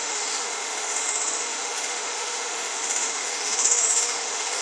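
Film projector running: a steady mechanical whir with a fast, even clatter, with the high hiss swelling briefly about four seconds in.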